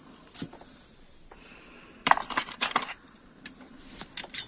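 Small clicks and taps of metal dress and shoe clips being handled, with a quick run of clicks about two seconds in.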